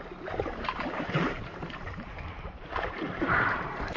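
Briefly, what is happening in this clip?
Water splashing irregularly as a hooked king mackerel thrashes at the surface right beside a kayak.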